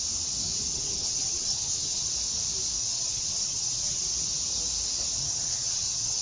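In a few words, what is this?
crow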